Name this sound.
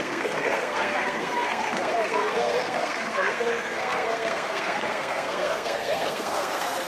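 crowd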